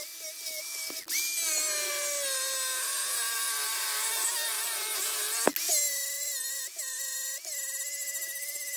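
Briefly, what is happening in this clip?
Angle grinder grinding the rough edges and sprues off a sand-cast aluminium bronze plaque, its motor whine wavering and dipping as the disc bites into the metal.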